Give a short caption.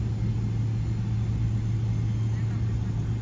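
Steady low hum of a jet airliner's engines heard inside the cabin, with the plane on the ground after landing.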